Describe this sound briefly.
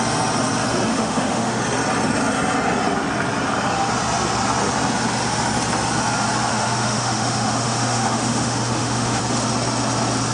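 Wells Model 1200 automatic horizontal band saw running dry at slow blade speed, cutting bar stock at a low feed rate: a steady mechanical running sound with a low motor hum.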